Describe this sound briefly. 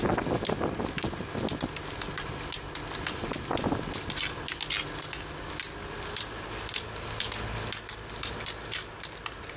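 Ski pole tips clicking on asphalt as two roller skiers pole along, with the rolling of roller ski wheels on the road underneath.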